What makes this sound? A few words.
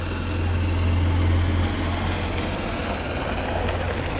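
golf cart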